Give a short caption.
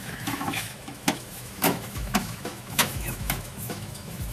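Irregular sharp metallic clicks and light knocks, about a dozen, as the choke cable and throttle linkage are worked loose from a Holley 94 carburetor on a Ford flathead V8.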